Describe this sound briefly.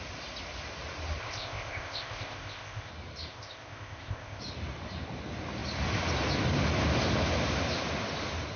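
Small waves washing onto the beach, with wind rumbling on the phone's microphone.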